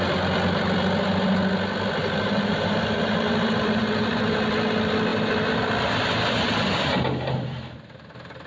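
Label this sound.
dump truck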